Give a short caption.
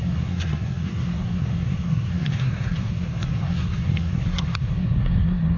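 Jeep Wrangler TJ engine running steadily at low revs while crawling a trail.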